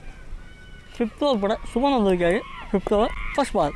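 Speech only: a man's commentary voice, in drawn-out phrases from about a second in, over a low steady rumble.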